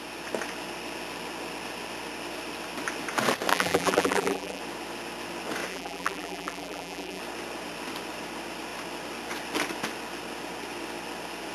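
A steady machine-like hum, with a burst of rustling and knocking handling noise about three seconds in and a few short clicks.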